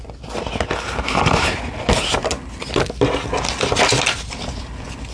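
Paper prop-money bills rustling as they are handled and counted, with the crinkle of a clear plastic binder pouch; a few sharper crackles stand out about two seconds in and again around four seconds.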